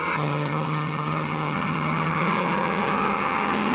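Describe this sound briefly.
Rally car engine revving hard, its pitch climbing and dropping again and again as the car drives the stage, with a few abrupt changes in the sound.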